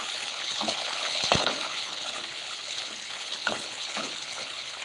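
Shallots and garlic sizzling in hot oil in a clay pot, stirred with a wooden spatula that knocks and scrapes against the pot a few times over the steady frying hiss.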